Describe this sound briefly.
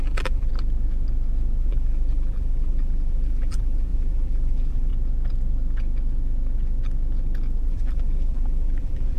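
A person chewing crunchy, chewy French toast sticks, with small crunches and wet mouth clicks.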